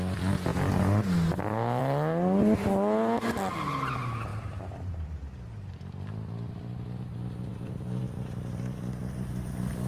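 Car engine revving up and down repeatedly while the car spins donuts, with a brief tire squeal about four seconds in. The engine then drops to a lower, steady run and picks up again near the end.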